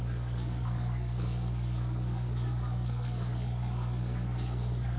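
Aquarium filter running: a steady low hum with fine trickling, bubbling water over it.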